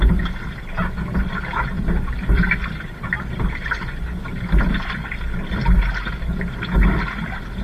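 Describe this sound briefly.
Inside a running LG washing machine drum: water sloshing with irregular knocks as the tumbling load and the camera in its housing are thrown about.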